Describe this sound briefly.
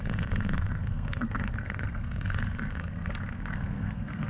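Ride on a bicycle with the microphone on the bike.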